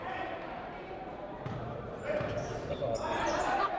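A basketball being dribbled on a hardwood gym floor, with shouts and crowd voices echoing around the gymnasium. The noise swells over the last two seconds.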